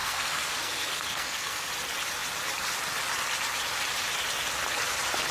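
Steaks frying in hot oil in a pan: a steady sizzle.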